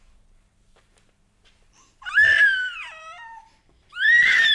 Speech > Solo speech
my baby daughter crying at 11 months. Recorded with Tascam H5
crying, newborn